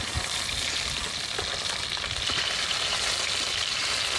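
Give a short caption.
Tilapia pieces frying in hot oil in a pan, a steady sizzle that swells and eases, with a spatula turning the fish now and then.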